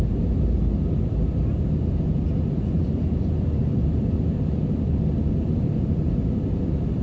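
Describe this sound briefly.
Steady low rumble of an Airbus A320-232 in the cabin, climbing after takeoff: its IAE V2500 turbofan engines and air rushing past the fuselage, heard from a window seat over the wing.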